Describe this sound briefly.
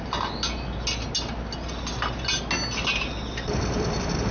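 Metal hand tools clinking and tapping irregularly against the compressor's copper pipe fittings as a wrench is worked on them.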